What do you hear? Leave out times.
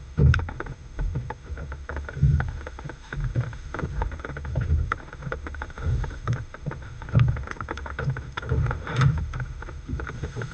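Heavy rain drumming on the camera housing and a small open boat: dense, irregular low thumps and sharp clicks.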